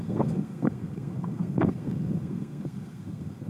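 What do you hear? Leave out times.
Wind buffeting the microphone in irregular gusts, a low rumble broken by sharp thumps.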